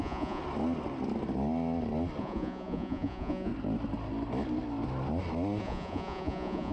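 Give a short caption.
Dirt bike engine ridden on a wooded trail, the throttle opening and closing so the engine note rises and falls constantly.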